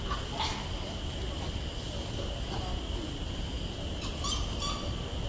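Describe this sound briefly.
Steady, high-pitched insect drone.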